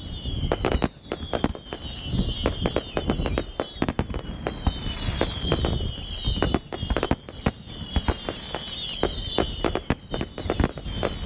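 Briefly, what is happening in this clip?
Fireworks display going off continuously: rapid bangs and crackling from bursting shells.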